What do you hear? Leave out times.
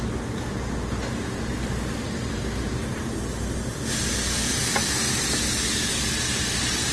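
Welding work on heavy steel machinery over a steady machine drone.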